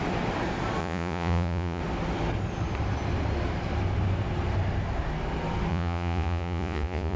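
MTR Kwun Tong Line C-Train electric multiple unit pulling out of an underground station and gathering speed: a steady low rumble of wheels on rail with a hum of steady tones from the traction equipment. A few sharp clicks near the end.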